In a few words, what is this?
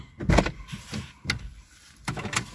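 car door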